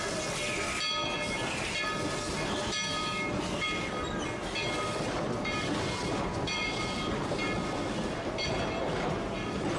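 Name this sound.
steam locomotive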